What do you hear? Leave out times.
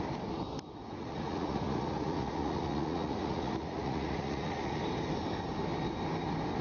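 Jet airliner engines running loud and steady as aircraft climb out and taxi. The noise changes abruptly a few times where the footage cuts from one aircraft to the next.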